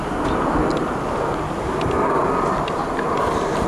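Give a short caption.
Boeing 767 airliner on short final with its gear down, its two jet engines giving a steady noise at approach power.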